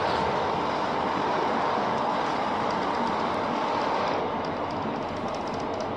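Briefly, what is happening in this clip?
Great Western Railway Class 165 diesel multiple unit running along the line, heard from inside the carriage: a steady rumble and rush of wheels on rail.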